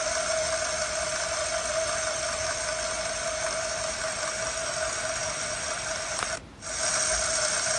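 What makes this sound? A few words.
fidget spinner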